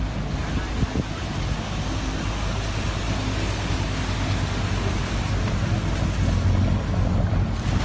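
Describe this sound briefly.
Small motorboat's engine running steadily under way, with water washing along the hull.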